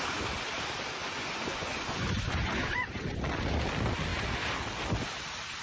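Heavy hail pelting the ground in a dense, steady hiss, with gusts buffeting the microphone in low rumbles through the second half.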